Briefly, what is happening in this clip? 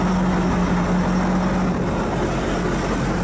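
A freshly rebuilt MerCruiser 350 Magnum (5.7 L small-block V8) inboard engine starts with a brief crank and catches almost at once.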